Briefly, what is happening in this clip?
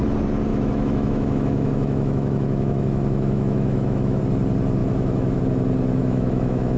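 Peterbilt semi truck's diesel engine running over steady road noise.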